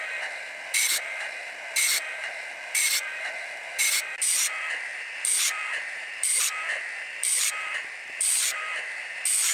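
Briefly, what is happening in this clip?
Woodland Mills sawmill blade sharpener grinding a bandsaw blade unattended.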